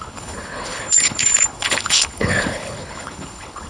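Stone arrowheads clicking and clinking against each other as they are handled in the palm: a sharp clink with a brief high ring about a second in, then a few softer clicks and rustles.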